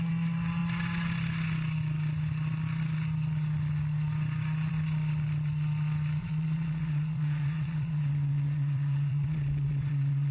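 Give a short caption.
IAME Leopard 125cc two-stroke kart engine running hard at high revs.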